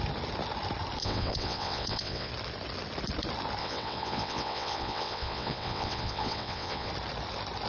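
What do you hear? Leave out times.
Rain falling on a tent.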